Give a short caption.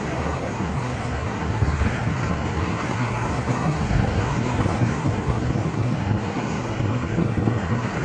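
Steady hiss and rumble of passing traffic on an elevated expressway, with no single car standing out.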